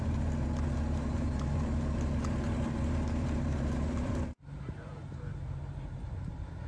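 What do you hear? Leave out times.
Engine of the vehicle filming from the road, heard from inside as it creeps along at low speed, running at a steady pitch.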